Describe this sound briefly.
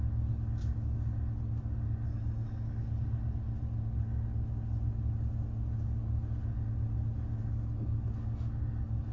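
City low-floor bus engine idling steadily with a low hum while the bus waits at a red light, heard from inside the cabin.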